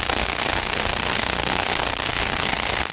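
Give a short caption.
Steady hiss and dense crackle of a worn 1928 film soundtrack.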